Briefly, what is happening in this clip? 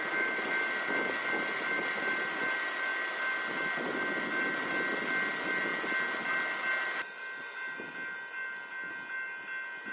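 Coal train's hopper cars rolling over the rails through a grade crossing, with the crossing's warning bell ringing steadily.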